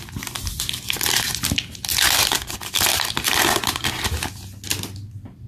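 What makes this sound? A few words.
card pack wrapper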